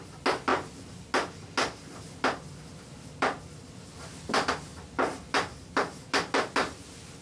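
Chalk tapping and scraping on a blackboard as words are written: a string of short, sharp strokes at an uneven pace, coming closer together in the second half.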